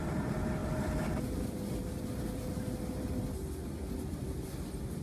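Road and engine noise inside a moving car on a highway: a steady rush with a faint hum that settles to a lower pitch about one and a half seconds in.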